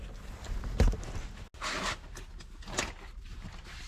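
Handling noises as a shower curtain is pulled out and folded around a small shower stall: a sharp knock about a second in, then short rustles of the curtain.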